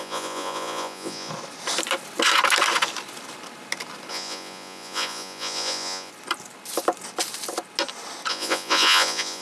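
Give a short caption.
Thin wooden strips handled on a wooden workbench: scattered light taps and clicks of wood on wood, with short scraping and rubbing sounds.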